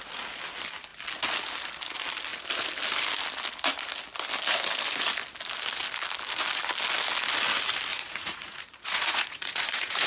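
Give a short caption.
Packaging crinkling and rustling in uneven surges as items are rummaged through and unwrapped by hand.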